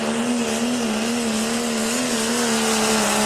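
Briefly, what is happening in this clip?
Turbocharged diesel pickup engine at full throttle, pulling a sled under heavy load.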